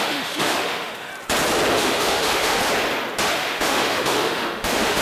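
Loud, continuous automatic gunfire that eases off briefly a few times and comes back abruptly.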